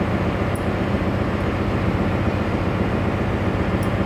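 Ship's engine-room machinery running: a steady, loud, unbroken drone with a low hum, with a couple of faint ticks.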